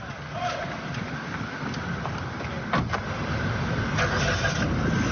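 A car door shuts with a sharp knock about two and a half seconds in, with a second knock just after it, over steady street noise and a car engine running.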